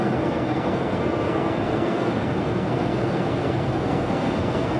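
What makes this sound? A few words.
passenger train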